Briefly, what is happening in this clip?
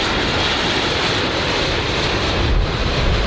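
Airbus A400M's four turboprop engines and propellers droning as the aircraft flies past low.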